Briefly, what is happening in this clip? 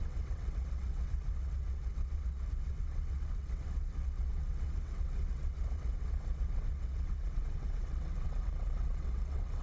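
Radial engine of a WACO YMF-5 biplane, a Jacobs R-755 seven-cylinder, running at low taxi power. It gives a steady deep rumble that does not rise or fall.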